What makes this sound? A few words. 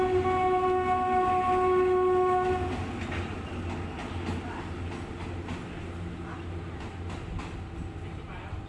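train horn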